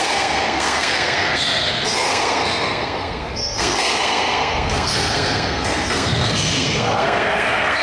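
Squash rally: the ball cracking off rackets and thudding against the court walls at an irregular pace, with echo from the court.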